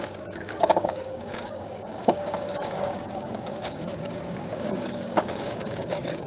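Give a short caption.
Soft handling noises: a clear plastic piping bag crinkling as it is handled with whipped cream in it, with scattered light clicks and taps over a faint steady hum.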